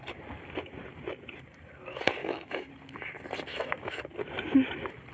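Close-miked eating sounds: a person biting and chewing sambal-coated prawn and petai beans with wet, crackly mouth noises and sharp clicks. A brief low hum comes about four and a half seconds in.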